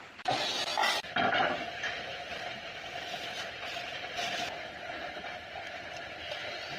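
A clear plastic bag of loose steel nails being handled: rustling and the nails clinking, loudest in a cluster about half a second in, with lighter clinks and rustles a few seconds later. A faint steady tone runs underneath.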